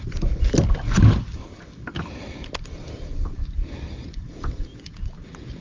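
Water lapping and knocking against the hull of a small fishing boat, with two heavy thumps about half a second in and light clicks after.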